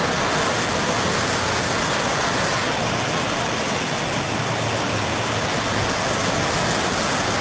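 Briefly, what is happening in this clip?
Muddy flash-flood water rushing past in a steady, unbroken torrent.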